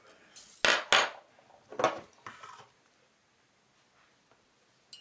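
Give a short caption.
Handling on a workbench.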